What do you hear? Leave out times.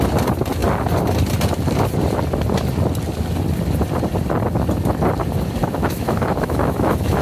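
Yamaha XG250's single-cylinder engine running at low trail speed on a rough dirt track, under wind buffeting the microphone and frequent small knocks from the ride.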